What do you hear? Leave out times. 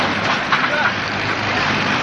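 A vehicle engine running steadily, with indistinct voices over it.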